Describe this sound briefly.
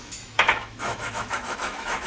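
Rubbing and scraping of a hand working at the threaded opening in a gas water heater tank, where the gas control valve mounts, with a few sharp knocks, over a low steady hum.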